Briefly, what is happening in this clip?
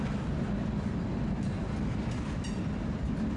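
CSX freight train rolling past close by.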